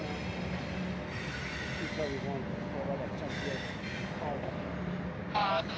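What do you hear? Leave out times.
Double-stack intermodal freight cars rolling past on the rails: a steady, continuous rumble of steel wheels on track.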